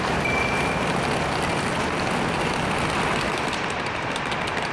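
Steady road noise of a car driving, heard from inside the cabin: even tyre and engine noise.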